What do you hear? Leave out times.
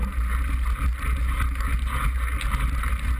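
Wind buffeting the microphone of a camera mounted on a mountain bike descending a rough track, a steady low rumble, with the bike and mount rattling and clattering over the bumpy ground.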